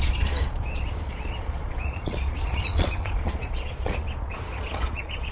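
Duckling peeping in short, high chirps repeated every half second or so, with a few faint knocks.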